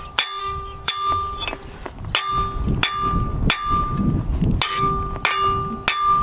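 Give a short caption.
Hand hammer striking a red-hot steel pick point on an anvil, the anvil ringing after each blow.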